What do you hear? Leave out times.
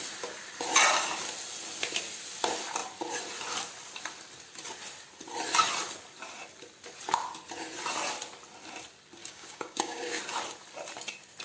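Stainless steel spoon stirring mutton pieces through thick masala in an aluminium pot, with irregular scrapes and clinks against the pot's side over a low sizzle.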